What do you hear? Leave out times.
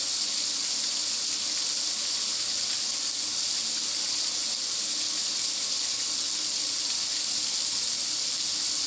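Car wash water spray hissing steadily, an even high hiss with no break.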